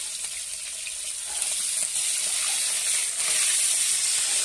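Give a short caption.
Chicken pieces sizzling as they fry in hot oil in an aluminium kadai, turned now and then with a metal spatula.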